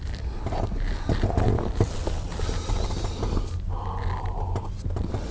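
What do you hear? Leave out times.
Close-up eating sounds: chewing and biting a chocolate-coated tube pastry with a curd filling.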